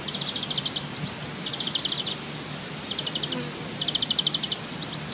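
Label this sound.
bird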